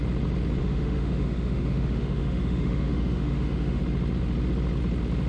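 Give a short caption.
Sport motorcycle engine idling steadily.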